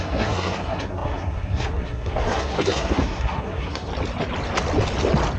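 Sea water lapping and splashing around a floating swimmer, close to the camera's microphone at the surface, with many small irregular splashes over a low rumble.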